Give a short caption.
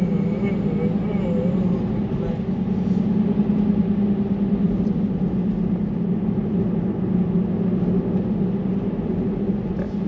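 Steady road and tyre noise of a moving car heard inside the cabin, a constant low hum.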